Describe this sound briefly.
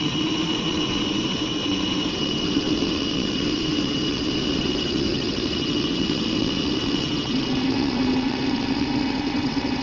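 A voice clip slowed down enormously, stretched into a continuous drone of held tones over a hiss.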